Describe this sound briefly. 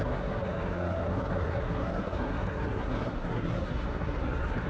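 Wind buffeting the microphone of a Honda Forza 350 scooter at road speed, a loud uneven rumble, with the scooter's single-cylinder engine running underneath as it accelerates.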